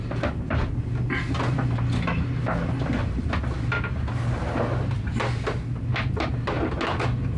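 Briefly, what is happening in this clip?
Cabinet door opening and closing with knocks and clatter as items are handled in the cupboard.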